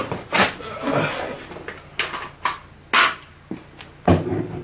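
A few short, sharp knocks or cracks. The loudest comes about three seconds in, and another just after four seconds trails off briefly.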